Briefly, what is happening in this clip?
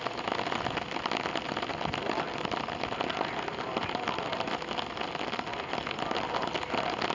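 Steady rain falling on the station platform and tracks, a dense patter of many small drop ticks close to the microphone.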